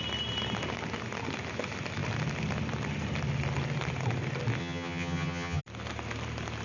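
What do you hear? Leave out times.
Steady patter of rain, with the diesel engine of a JCB 3DX backhoe loader running underneath.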